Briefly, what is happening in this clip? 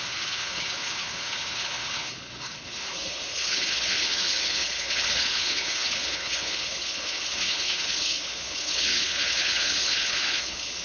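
Belt grinder running with steel knife blanks pressed against the belt in repeated passes.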